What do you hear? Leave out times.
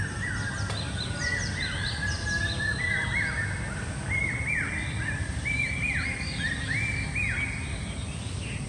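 Birds calling.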